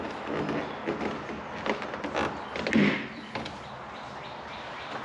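Small knocks and scraping of hands and a tool working at the plastic trim on a car's door panel, with one sharp click about two and a half seconds in.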